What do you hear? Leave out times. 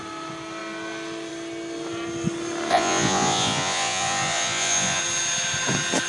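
Radio-controlled model airplane flying overhead, its motor a steady buzzing drone whose pitch slides down and back up as it passes and turns.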